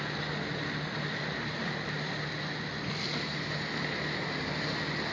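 A boat's engine running steadily underway, with water rushing along the hull.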